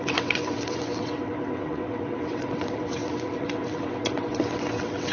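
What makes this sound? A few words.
electrical connector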